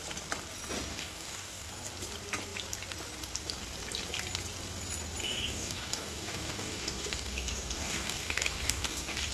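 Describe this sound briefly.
Marinated chicken pieces sizzling and crackling steadily as they shallow-fry in hot oil in a non-stick kadai, with now and then a sharper click of a metal spatula turning them. The frying brings them to a golden-red colour.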